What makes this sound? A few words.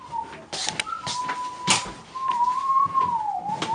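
whistling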